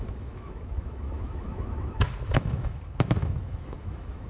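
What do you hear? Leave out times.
Aerial firework shells bursting.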